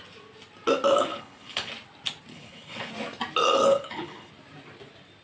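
A woman burping loudly twice, once about a second in and again, longer, about three and a half seconds in.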